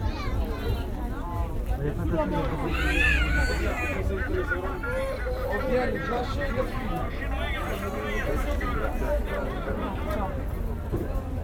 Fundão, Portugal - Soundwalk Mercado do Fundão
5 August